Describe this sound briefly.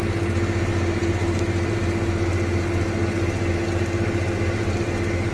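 A John Deere tractor's diesel engine running steadily at about 1800 rpm, heard from inside the cab as it pulls an air seeding drill.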